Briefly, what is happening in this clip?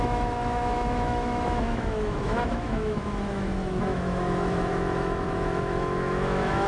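Ferrari Challenge race car's V8 heard from inside the cockpit, pulling and easing off as the car brakes and accelerates through corners. The pitch falls as it slows, with sudden jumps up at downshifts several times.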